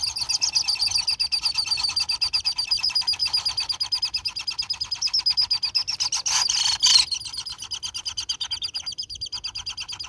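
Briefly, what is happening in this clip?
Hornbill calling at the nest hole: a fast, pulsing, high-pitched chatter that starts abruptly and runs on, breaks off.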